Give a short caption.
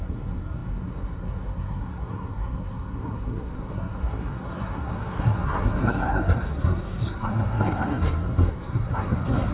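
Electric tram passing on street track.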